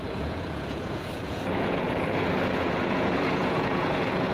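Outdoor city ambience with steady vehicle noise and a low hum; about two seconds in it jumps abruptly to a louder, steady rushing noise.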